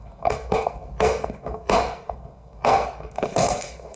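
Fingernails picking and scratching at the seal sticker on a cardboard product box, about seven short, sharp scratchy clicks at uneven intervals.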